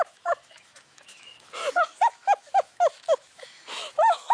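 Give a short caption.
Golden retriever puppies yelping and whining.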